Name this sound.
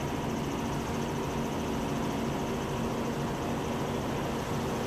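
engine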